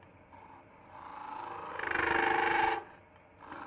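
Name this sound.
wood lathe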